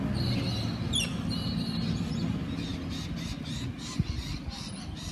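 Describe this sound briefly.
Birds calling and chirping over the low, steady rumble of a garbage truck's engine working down the street.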